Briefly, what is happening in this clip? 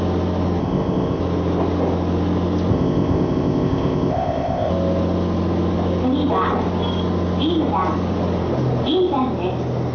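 Diesel engine of a JR Hokkaido H100 electric-drive (diesel-electric) railcar running, heard in the cabin above the powered bogie, a steady low hum of several tones.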